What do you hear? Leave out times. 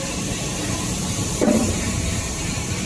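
Tissue paper making machinery running, a steady mechanical noise with hiss and faint steady tones.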